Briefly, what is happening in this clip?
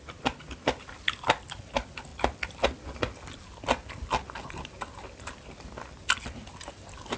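Close-miked chewing and crunching of food.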